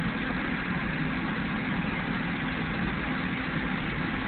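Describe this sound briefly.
A steady low hum over a faint even hiss.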